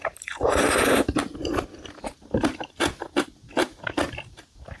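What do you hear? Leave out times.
A person eating: steady chewing with many small wet mouth clicks, broken by several louder crunching bites spread through.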